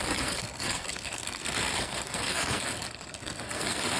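Clear plastic packaging bag crinkling and rustling irregularly as hands pull and unwrap a plush toy from it, with sharper crinkles about one, two and nearly three seconds in.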